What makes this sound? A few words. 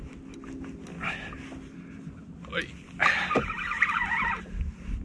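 fishing reel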